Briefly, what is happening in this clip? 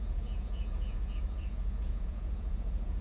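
Diesel-electric locomotive idling at a standstill, a steady low rumble. Over it, insects buzz in a fast high pulsing, with a few short bird-like chirps here and there.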